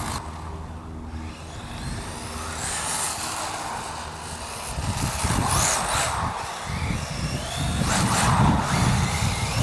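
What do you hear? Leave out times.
A 1/10-scale RC car built on an HSP buggy chassis driving back and forth.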